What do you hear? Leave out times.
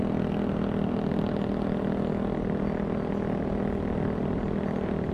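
A steady engine drone with a low hum and overtones above it, over a broad wash of noise.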